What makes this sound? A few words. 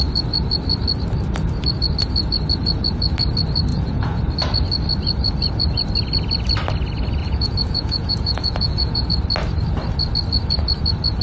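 insect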